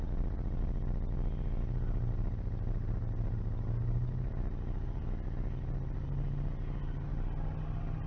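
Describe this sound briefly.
Steady low rumble of a car's engine and cabin heard from its own dash cam as it creeps slowly over snow.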